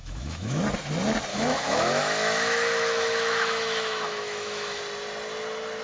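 BMW M3 E92's 4.0-litre V8 accelerating hard from a standstill: the revs rise in three quick sweeps over the first two seconds, then the engine holds a steady high note that slowly fades as the car pulls away.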